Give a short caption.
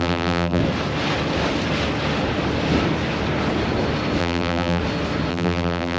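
Small fishing trawler's diesel engine running steadily as it motors past close by, with wind buffeting the microphone.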